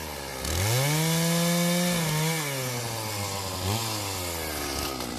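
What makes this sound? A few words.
chainsaw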